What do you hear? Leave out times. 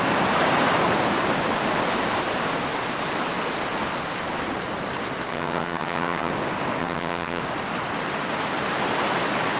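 Sea waves.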